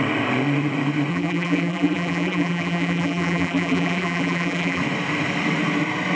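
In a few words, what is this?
primus stove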